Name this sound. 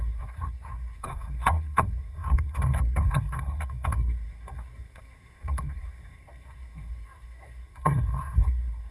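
rowboat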